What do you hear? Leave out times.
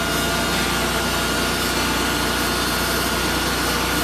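Wood-Mizer LT35 portable band sawmill running under load, its blade cutting through a reclaimed American chestnut log over the steady run of its gasoline engine, with a thin steady high whine.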